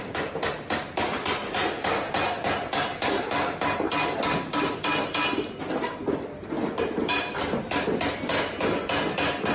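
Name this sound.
hammer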